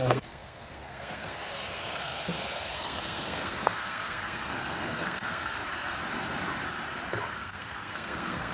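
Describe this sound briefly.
Onion-tomato masala sizzling in a kadai on a gas burner, stirred with a metal ladle that clinks sharply against the pan a few times.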